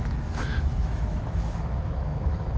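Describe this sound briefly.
Steady low rumble of outdoor background noise, with no single clear event standing out.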